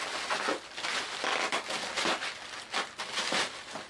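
Plastic bubble wrap crinkling and crackling as hands pull it open and slide a boxed camera out of it, with many sharp crackles.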